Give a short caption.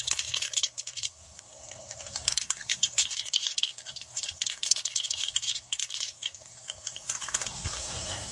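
Aerosol spray paint can being shaken, its mixing ball rattling in rapid clicks, in a few runs with short pauses between them.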